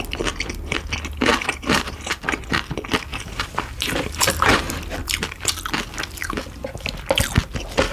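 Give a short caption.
Close-miked eating of crab: shells cracking and crunching, with chewing and wet mouth sounds, many sharp clicks in quick succession.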